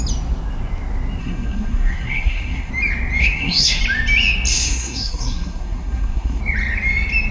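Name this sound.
bird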